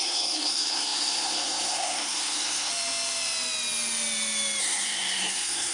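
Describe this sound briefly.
Makita 40V XGT cordless drill in first gear, drill mode, driving a 12 mm by 300 mm stainless coach screw into timber: a steady motor whine that slowly falls in pitch as the drill slows under the growing load.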